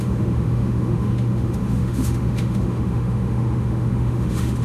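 Tarot cards being dealt and laid down on a table: short card slaps and slides come in three small clusters, a couple of seconds apart. A steady low hum sits underneath.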